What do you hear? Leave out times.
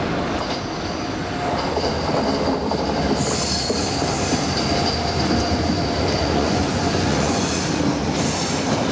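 NSB El 18 electric locomotive and its passenger coaches passing close by, steel wheels running on the rails.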